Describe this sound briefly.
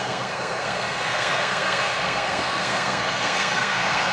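Jet airliner engines running with a loud, steady noise.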